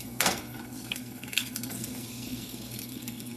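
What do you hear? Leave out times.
Two eggs frying in a cast iron skillet, sizzling steadily, with scattered sharp clicks and pops.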